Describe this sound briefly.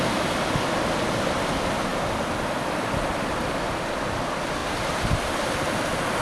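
Shallow swash washing over sand at the water's edge: a steady rush of water that swells several times as waves run in and ease back.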